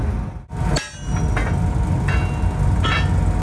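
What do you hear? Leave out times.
Scattered sledgehammer and hammer blows on steel bars, with sharp metal clinks, over a steady low hum. The sound breaks off abruptly several times.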